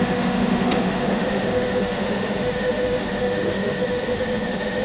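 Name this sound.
hose cutoff saw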